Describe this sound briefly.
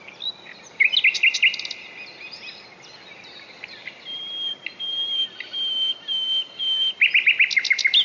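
Small songbirds singing, with phrases of quick, repeated trills and chirps again and again.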